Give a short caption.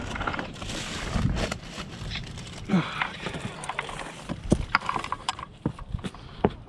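Irregular clicks, knocks and scuffs of someone moving over granite boulders and dry brush, with handling knocks from the rifle-mounted camera and gear.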